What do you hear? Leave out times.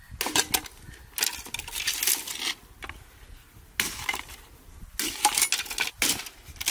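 Hand axe chopping thin dry branches into kindling on a wooden chopping block.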